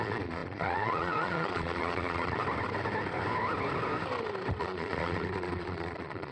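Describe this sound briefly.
Onboard sound of a Serpent SDX4 4wd electric RC buggy racing. Its brushless motor and drivetrain give a high whine that rises again and again as the throttle is squeezed, over a steady noise of tyres and chassis on the track.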